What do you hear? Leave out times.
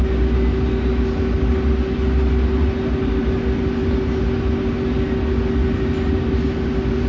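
Steady hum of room equipment.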